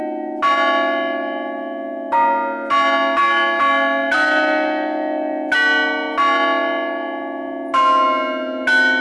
Verviers, Belgique - Verviers carillon
Recording of the Verviers carillon, played by Fabrice Renard. This is a poor instrument, needing a deep restauration.
Verviers, Belgium, 30 October 2012